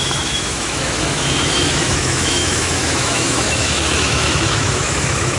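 Street traffic passing close by on a wet road: car engines running with a steady low drone and tyres hissing on the wet surface.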